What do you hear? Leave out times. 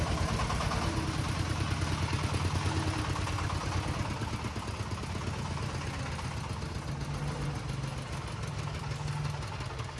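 A công nông's single-cylinder diesel engine running with a fast, steady chug while the tractor-truck is driven slowly.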